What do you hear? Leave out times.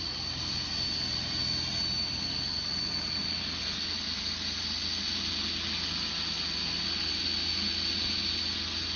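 Milling machine with a drill mill cutter chamfering a bezel on a sheet metal part, running with a steady hum and a few light ticks.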